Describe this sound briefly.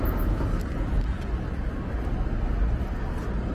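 Steady rumble of road traffic on a city street.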